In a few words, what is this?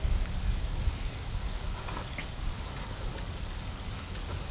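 insect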